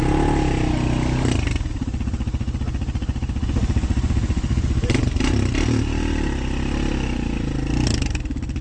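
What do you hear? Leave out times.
Quad bike (ATV) engines running in mud, revving up and down, with a few sharp knocks and clatters.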